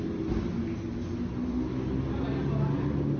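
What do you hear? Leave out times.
A car engine running close by.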